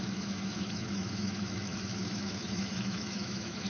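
Lamprey pieces frying in oil in a pan, with a steady sizzle and a steady low hum under it.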